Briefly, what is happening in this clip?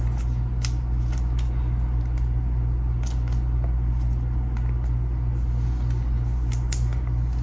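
Baseball trading cards being handled and slid into thin plastic penny sleeves: scattered small clicks and crinkles of plastic, over a steady low hum.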